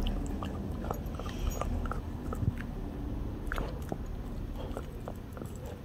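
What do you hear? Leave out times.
Bernese mountain dog puppy chewing and gnawing a bone-shaped chew treat: faint, irregular clicks and crunches of teeth on the chew, a few of them sharper.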